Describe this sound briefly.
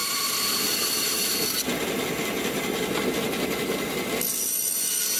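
Small bandsaw running and cutting a notch in a wooden board.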